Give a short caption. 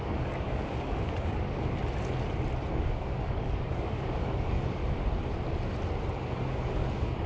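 Steady rush of water pouring through a dam's open floodgates and churning the tailwater below, with wind buffeting the microphone.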